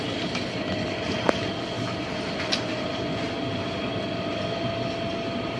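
Steady outdoor background rumble with a faint continuous hum, broken by a single sharp click about a second in and a brief high chirp a little later.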